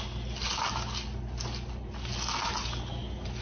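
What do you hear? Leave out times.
Large kitchen knife chopping spinach and leafy greens on a silicone mat over an acrylic cutting board.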